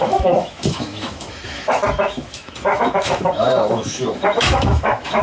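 A fighting rooster clucking in several short calls.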